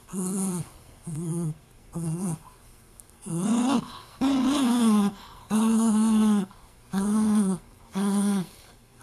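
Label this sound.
dog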